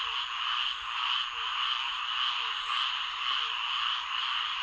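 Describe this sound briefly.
Florida swamp night chorus: a dense, steady din of calling frogs.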